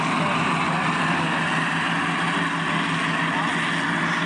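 M24 Chaffee light tank driving past close by: its twin Cadillac V8 engines running steadily under the rapid clatter of its steel tracks.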